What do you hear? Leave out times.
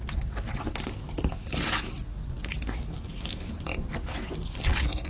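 Close-miked eating of sauce-coated noodles with chopsticks: wet chewing and smacking, broken by a few longer slurps as mouthfuls of noodles are drawn in.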